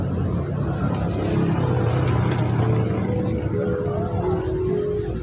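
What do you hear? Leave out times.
Steady street traffic from motor vehicles on a busy road, with people's voices mixed in.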